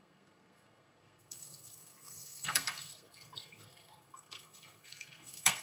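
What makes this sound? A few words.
water tap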